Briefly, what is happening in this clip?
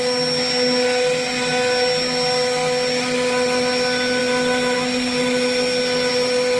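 CNC router spindle running at a constant speed with a steady whine made of several held tones, its bit cutting a relief pattern into a wooden panel, with the hiss of the cut wood beneath.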